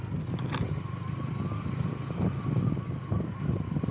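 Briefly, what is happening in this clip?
A motor vehicle running.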